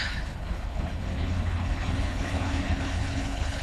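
Car interior noise: a steady low rumble of engine and road sound heard from inside the cabin, with a faint steady hum through the middle.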